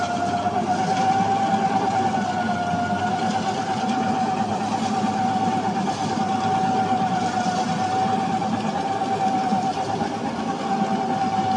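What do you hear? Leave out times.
TAGRM M3000 crawler windrow compost turner (130 hp) running as it works through a compost windrow: a steady mechanical whine over the churning of the rotor through the material.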